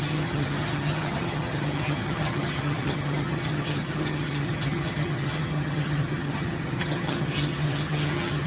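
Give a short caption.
Steady low roar of a gas wok burner, with food sizzling and a steel ladle scraping and clinking against the wok during a stir-fry.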